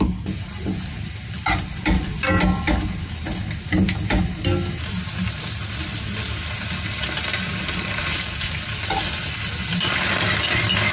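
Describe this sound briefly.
Sliced pork and onions sizzling in a frying pan over a gas flame.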